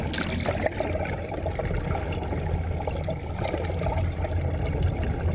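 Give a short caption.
Underwater sound through an action camera's waterproof housing beside a moving boat's bow: a quiet, muffled start.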